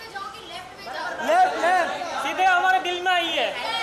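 Speech only: a woman talking in a lively voice, with the chatter of other voices behind her.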